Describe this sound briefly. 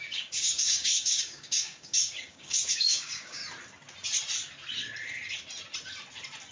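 Fancy pigeons fluttering and flapping their wings in a wire cage, in short flurries, with a faint squeak or two.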